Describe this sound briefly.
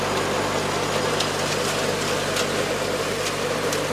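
Garden tractor engine running steadily while its rear PTO drives a Mott flail mower through brush and weeds.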